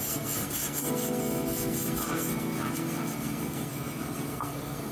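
Long serrated knife sawing horizontally through a vanilla sponge cake layer: quick back-and-forth rasping strokes, about three or four a second.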